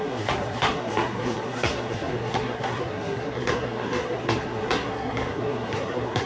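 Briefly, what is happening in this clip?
A cockatoo's beak clicking and tapping as it works at food.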